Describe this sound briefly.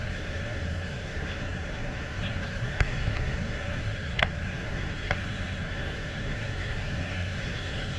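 Arctic Cat snowmobile engine running at a steady cruise, with a few sharp clicks.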